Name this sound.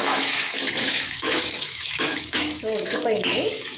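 ladle and pan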